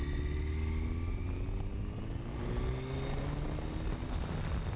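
Kawasaki ZX-10R inline-four engine heard from the rider's seat, pulling with a slowly rising pitch for about three seconds, after which the rising tone breaks off and the engine runs on at a lower, steadier note.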